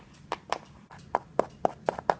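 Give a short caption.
Hard plastic toy horse hooves tapped on the floor by hand to mimic walking.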